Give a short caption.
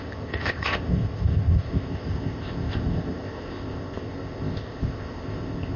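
Die-cast toy cars clinking and clattering against each other and a plastic bowl as a hand sifts through them.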